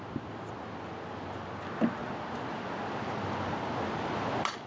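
Steady wind rumble on the microphone, with one short thump about two seconds in; the noise level drops sharply near the end.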